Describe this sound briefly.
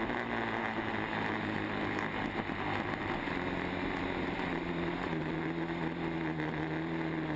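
Yamaha ATV engine idling with a steady low thump.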